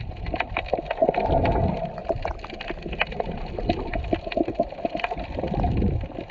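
Water sloshing and gurgling around a camera held underwater while snorkeling, heard muffled, with low surges about one and a half seconds in and again near the end, and frequent small clicks and crackles throughout.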